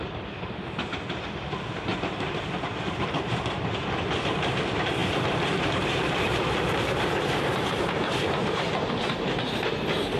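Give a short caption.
NSWGR 32 class 4-6-0 steam locomotive 3237 hauling its train past, with the clickety-clack of the carriage wheels over the rail joints.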